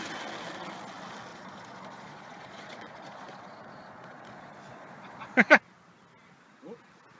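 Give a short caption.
Radio-controlled model airplane motors and propellers whining, the pitch rising and falling with the throttle, over several cuts.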